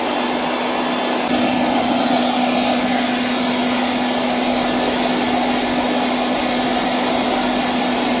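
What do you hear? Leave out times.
Silvercrest robot vacuum cleaner running steadily as it sweeps a laminate floor: a constant motor hum with a low steady whine.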